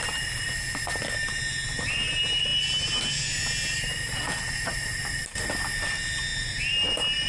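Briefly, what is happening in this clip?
Forest insect chorus.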